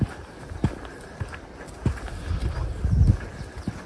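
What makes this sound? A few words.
horse hooves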